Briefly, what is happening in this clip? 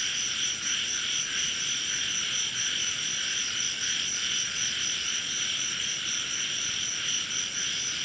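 A steady, unbroken chorus of frogs and insects, trilling continuously.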